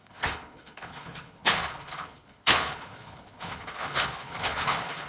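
Metal pizza tray scraping and clanking against the wire oven rack as it is worked out of the oven: three separate scrapes about a second apart, then a quicker run of rattling near the end.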